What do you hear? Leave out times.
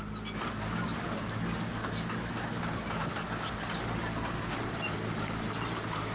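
Heavy truck engine running steadily.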